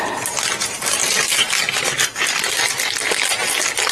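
Clear plastic parts bag crinkling and rustling in the hands as red 3D-printed parts are taken out of it, with many small irregular crackles throughout.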